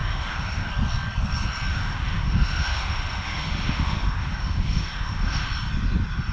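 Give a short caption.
Wind buffeting an action camera's microphone.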